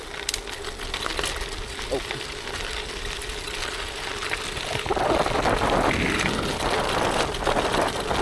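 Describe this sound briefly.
Bicycle tyres rolling over a gravel track, with wind rushing over the microphone and a steady low hum underneath.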